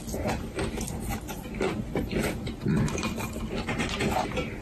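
A person quietly chewing and biting Popeyes spicy fried chicken, with a couple of louder bites about two and three seconds in.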